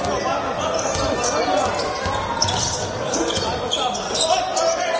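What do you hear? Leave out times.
Basketball being dribbled on a hardwood court, its bounces echoing in a large sports hall, with voices from players and spectators.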